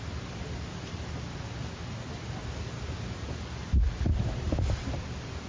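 Steady low hum of room tone, with a dull low thump about three and a half seconds in and a few softer knocks just after it.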